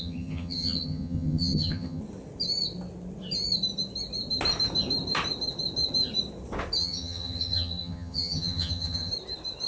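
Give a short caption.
Killdeer calling over and over.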